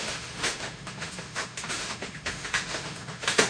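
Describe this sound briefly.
Clear plastic and bubble-wrap packaging crinkling and rustling as it is handled and pulled open.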